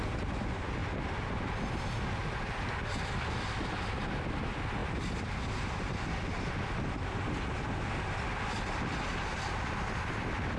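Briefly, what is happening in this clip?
Steady wind noise on the microphone of a bicycle-mounted camera riding at race speed, over a low road hum.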